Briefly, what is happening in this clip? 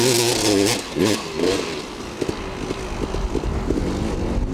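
KTM 300 EXC two-stroke enduro motorcycle engine revving, its pitch rising and falling quickly as the throttle is worked.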